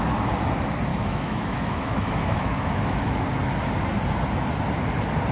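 Steady road traffic noise: an even, low rumble of passing cars with no distinct events.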